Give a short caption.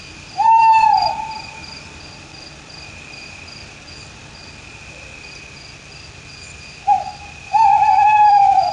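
Owl-like hooting.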